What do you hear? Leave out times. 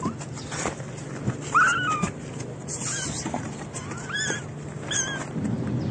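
Kittens mewing.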